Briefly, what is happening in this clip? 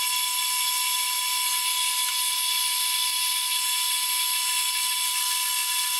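Small horizontal metal-cutting bandsaw running, its blade cutting through aluminium flat bar: a steady whine with a high hiss.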